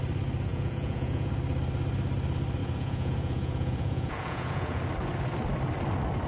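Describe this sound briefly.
Small fishing boat's pull-start engine running steadily under way.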